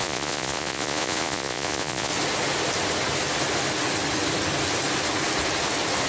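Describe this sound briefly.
Heavy rain beating down, a steady, even hiss of downpour that holds at the same level throughout.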